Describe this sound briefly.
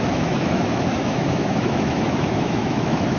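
River in heavy flood rushing through rocky rapids: a steady, loud sound of churning white water.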